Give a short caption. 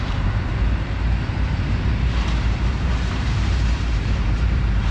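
Diesel engines of a sugarcane harvester and an Isuzu Deca 320 cane truck running together in the distance as the truck is loaded with cut cane, a steady low rumble.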